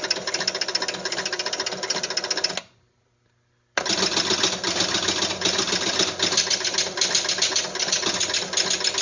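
Electromechanical pinball machine running its game-start reset cycle: the motor and relays clatter rapidly, stop about two and a half seconds in, and start again a second later. It was set off by pushing in the AX relay by hand, because that relay is not pulling in on its own.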